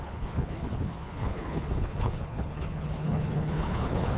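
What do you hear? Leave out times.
Heavy truck driving at road speed: a low engine drone and road rumble under steady wind buffeting the roof-mounted microphone.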